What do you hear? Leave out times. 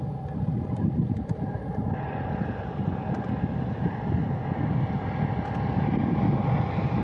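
Nanchang CJ-6 (PT-6) trainer's nine-cylinder radial engine on landing approach.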